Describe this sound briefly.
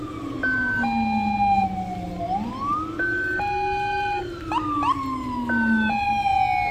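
Emergency vehicle sirens from an approaching ambulance and fire-department pickup.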